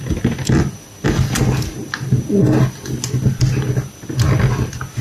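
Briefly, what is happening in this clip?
A sheet of origami paper being handled and folded on a wooden table: irregular rustling, crinkling and sliding of paper, with fingers creasing it and small taps and clicks.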